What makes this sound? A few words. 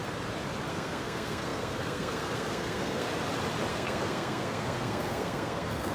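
stream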